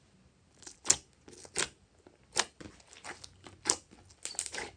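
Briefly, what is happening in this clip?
Glossy slime being kneaded and stretched by hand: irregular crackling clicks and pops, some coming in quick clusters.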